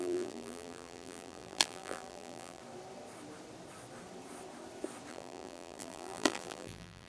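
Steel wool scrubbing a small metal choke plunger: a faint scratchy rubbing with some squeaks, broken by two sharp clicks, about two seconds in and again about six and a half seconds in.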